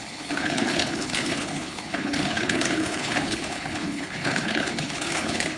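Electric hand mixer running steadily, its motor humming while the beaters churn batter and rattle against the plastic mixing bowl.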